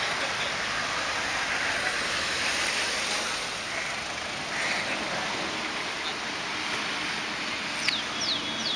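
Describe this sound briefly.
Steady traffic noise.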